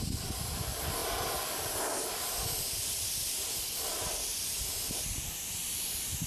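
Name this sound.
airbrush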